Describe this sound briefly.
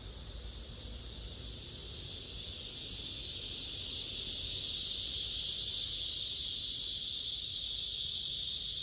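Male black cicada (Cryptotympana atrata) buzzing.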